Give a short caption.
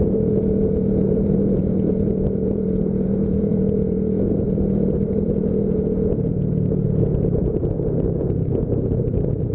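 Yamaha Factor 150 motorcycle's single-cylinder four-stroke engine running at a steady cruise, heard from the rider's seat through the camera's own microphone, its pitch holding even throughout.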